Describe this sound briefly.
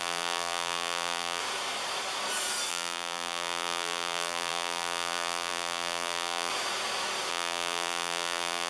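DeWalt table saw running steadily while pine strips are crosscut on a sled.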